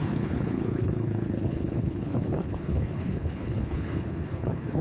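Small motorcycle engine running steadily at road speed, with wind rushing over the microphone and a few gusts near the end.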